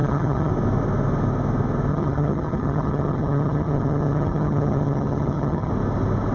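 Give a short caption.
Tour helicopter in flight, heard from on board: the steady drone of its engine and rotor.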